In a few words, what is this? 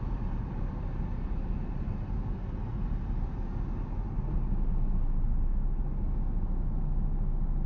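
car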